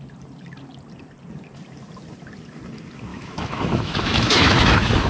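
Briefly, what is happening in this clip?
Fat-tire electric bike riding up the dirt trail and through a muddy puddle, its tyres splashing through the water.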